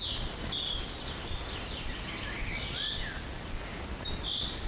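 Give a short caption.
A chorus of several songbirds singing, with many short, varied phrases and chirps overlapping, over a thin, steady high tone.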